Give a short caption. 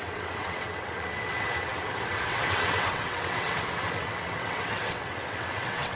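Train running past close by.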